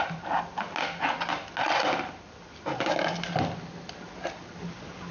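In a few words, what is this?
plastic lid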